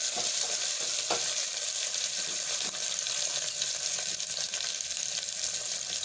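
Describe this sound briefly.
Sliced onions sizzling in hot oil and ghee in an aluminium pressure cooker as they are stirred.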